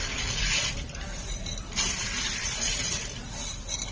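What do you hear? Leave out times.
Raw rice grains scattered by hand over sliced potatoes in a glass baking dish: a faint, uneven hissing patter with a few light clicks.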